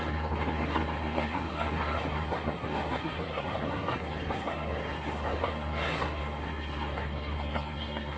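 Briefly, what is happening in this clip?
Passenger train running past on the line, a steady rumble with fast clickety-clack of wheels on rail joints.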